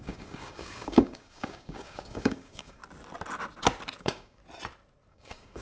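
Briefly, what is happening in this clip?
Packaging being handled in and around a cardboard box: a scattered series of light knocks, taps and scrapes as flat pieces are lifted out and set down.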